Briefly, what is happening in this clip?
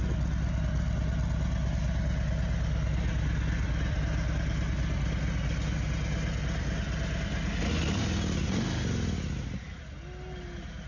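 Harley-Davidson Road Glide's V-twin engine running loud and steady.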